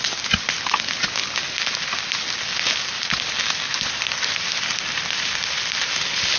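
Incendiary filling from an ampulomet's glass ampoule burning in dry grass, crackling and popping irregularly over a steady hiss.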